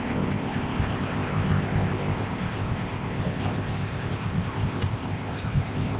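Steady loud rush of wind over the microphone of a camera riding along on a moving bicycle, mixed with road traffic noise.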